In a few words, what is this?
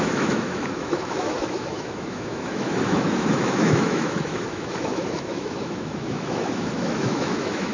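waves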